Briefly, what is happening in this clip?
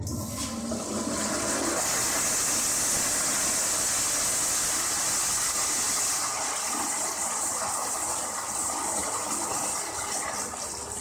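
Crane Economiser toilet flushed by its flushometer valve.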